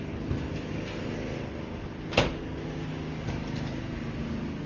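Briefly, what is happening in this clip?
Scattered knocks and clicks of someone walking through a house, through a security screen door and over timber floors.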